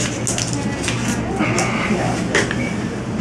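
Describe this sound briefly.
Rustling and crinkling of an adhesive tape strip and its backing being handled and pressed onto a toe as a dressing.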